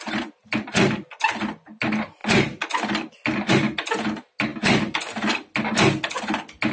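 Door-release mechanism of an AFK MWDGE20 microwave oven clicking and clacking over and over, about twice a second, as it is worked by hand. The plastic and metal latch parts snap back each time, a sign that the repaired open button works again.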